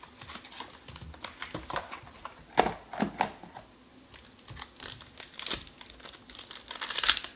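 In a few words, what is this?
card pack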